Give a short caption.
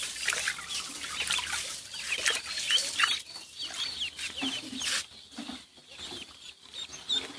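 A group of ducklings peeping continuously, many short, high, downward-sliding calls overlapping one another.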